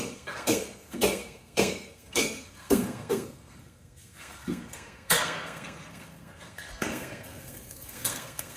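Steel decking sheets being banged and handled by workers: a run of sharp metal knocks about two a second, then a louder crash with a rattling decay about five seconds in, and one more knock near the end.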